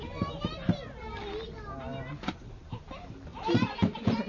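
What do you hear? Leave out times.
Hands slapping and patting corn masa into tortillas, sharp slaps coming irregularly under lively chatter of several voices.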